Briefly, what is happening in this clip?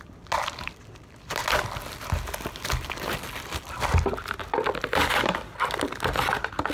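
Clear plastic wrap being torn and crinkled off a Nissin Cup Noodles cup by hand.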